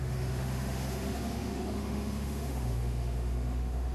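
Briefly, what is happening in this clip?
Car engine running with tyre and road noise, heard from inside the cabin while driving.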